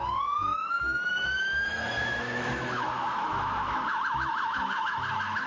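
Police car siren: one long wail rising in pitch, then about three seconds in it switches to a fast yelp, rising and falling about five or six times a second.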